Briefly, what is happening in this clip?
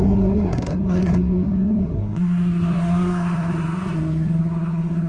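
Car engine heard from inside the cabin during hard driving, its pitch rising and falling.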